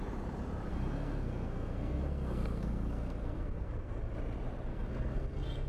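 Motorcycle engine running steadily while riding, heard from on the bike with road noise and passing traffic.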